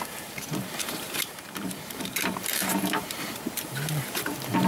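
Scattered sharp metallic clicks and clinks of fishing tackle and a lip-grip tool being handled, with faint murmured voices.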